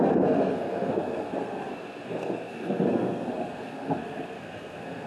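Thunder from an overhead thunderstorm: a loud peal just after the start that rumbles away over a second or so, and a second rumble about three seconds in, over steady rain and wind noise.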